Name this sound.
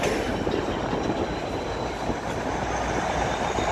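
freight train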